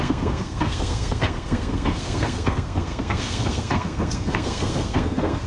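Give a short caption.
Steam locomotive working at a steady speed.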